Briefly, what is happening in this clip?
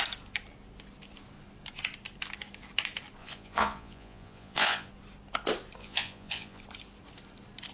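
Irregular mechanical clicks and knocks of an Olympus 35 mm film SLR being handled: a knob turned, the back and its parts worked, a film cassette taken out.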